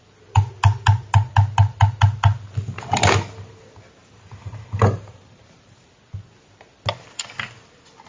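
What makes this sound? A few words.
microphone tapping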